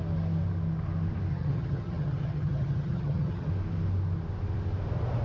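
Boat engine running steadily. Its note rises slightly about four and a half seconds in.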